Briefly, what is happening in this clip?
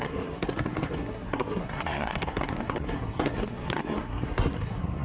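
Aerial firework shells bursting in a dense, continuous barrage: many sharp bangs in quick succession over an unbroken din.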